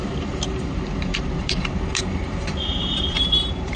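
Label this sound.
remote controller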